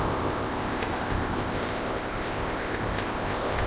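Fast river rapids rushing over rocks: a steady, even rush of flowing water.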